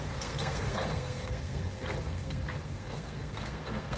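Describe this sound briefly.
Demolition excavator's diesel engine running steadily with a wavering whine, under irregular knocks and clatter of rubble and metal.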